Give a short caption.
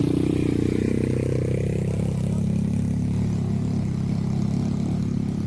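Several trail dirt bikes' engines revving as they climb a muddy trail.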